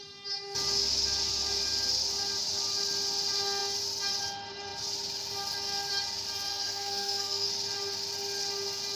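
Wood lathe running with a steady whine, and from about half a second in, a hand chisel cutting into the spinning wooden disc with a steady hiss.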